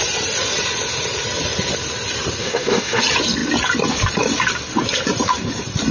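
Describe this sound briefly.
Ladle stirring a thin, watery masala curry in an earthen pot.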